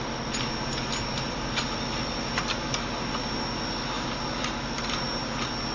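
Small, irregular metallic clicks and ticks as mounting bolts and a flat washer are fitted by hand to a Brembo front brake caliper, over a steady background hum and a faint high whine.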